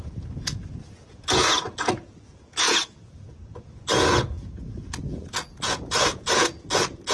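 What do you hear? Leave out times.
Cordless drill with a 23/64 in. bit boring up through the underbody sheet metal, run in short bursts on the trigger.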